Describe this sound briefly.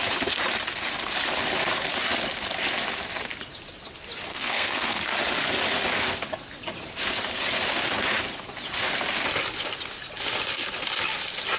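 Large green fan-palm leaves rustling and swishing in repeated bursts as they are handled and laid onto a bamboo roof frame for thatching.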